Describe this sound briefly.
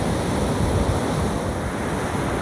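Surf on the beach, a steady rush of noise, with wind rumbling on the phone's microphone in irregular gusts.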